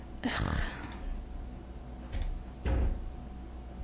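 Two soft thumps about two seconds apart and a few faint clicks, the sounds of someone handling a mouse and desk at a computer, over a low steady hum.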